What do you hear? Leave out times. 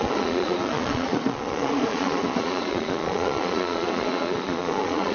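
Deutsche Bahn ICE high-speed electric train running past close by on the platform track, with steady wheel-on-rail rumble and clatter.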